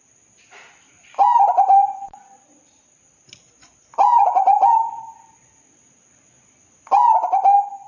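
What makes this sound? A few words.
zebra dove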